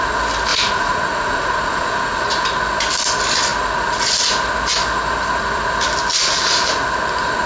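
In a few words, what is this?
onion skin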